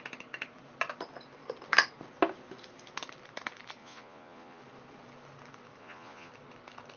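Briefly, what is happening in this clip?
Food preparation at a mixing bowl: a few sharp knocks and clicks.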